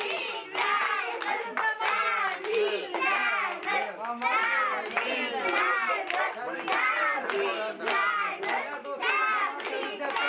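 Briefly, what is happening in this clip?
A group of people clapping their hands steadily, over many overlapping voices.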